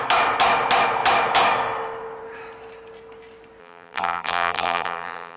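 Hammer blows on the brass magnetic cylinder protector of a security-door lock in a break-in test: six quick metallic strikes, about three a second, then a pause and three more a little after four seconds in. A ringing metal tone hangs on between the bursts.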